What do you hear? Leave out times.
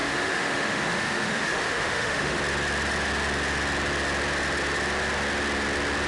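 The B-25 Mitchell's twin Wright R-2600 radial engines running steadily, heard from inside the bomber's nose compartment. It is a dense, even engine noise made of many steady tones, with a steady high tone above them.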